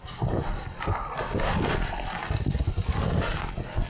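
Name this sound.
footsteps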